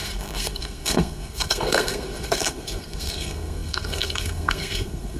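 Plastic paint cups and a stir stick being handled: scattered small clicks and knocks, with two sharper taps about a half and one and a half seconds in, over a low steady hum.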